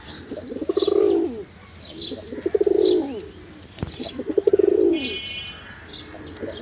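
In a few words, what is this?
pigeon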